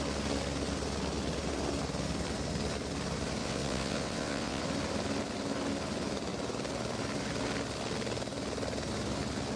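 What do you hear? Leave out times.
Eurocopter AS355 F2 Ecureuil 2 twin-turbine helicopter running close by at a low hover, with turbine whine and rotor noise.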